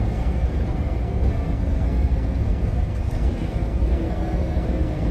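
Preserved single-deck bus's engine running under way, heard from inside the passenger saloon as a steady low rumble with road noise; a faint whine joins partway through.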